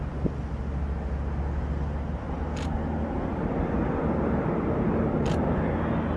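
Distant jet engines of a large four-engine military transport on low approach: a steady low rumble, with a faint high whine that dips and rises near the end.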